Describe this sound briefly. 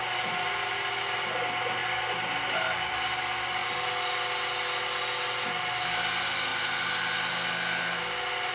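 Small CNC lathe turning a metal part with a carbide insert: a steady high-pitched machine whine whose pitch shifts in steps several times.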